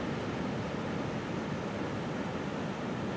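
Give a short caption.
Ocean waves breaking and washing in.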